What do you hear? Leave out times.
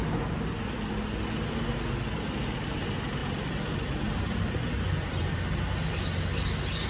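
Rear-loader garbage truck's diesel engine running steadily as the truck moves off.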